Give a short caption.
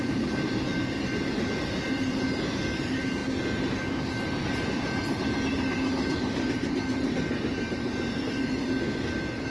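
Union Pacific freight locomotive's air horn blowing.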